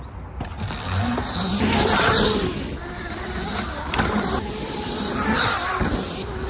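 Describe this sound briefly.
Electric MRF bike on the move: a wavering electric-motor whine over wind and tyre noise, swelling and fading several times.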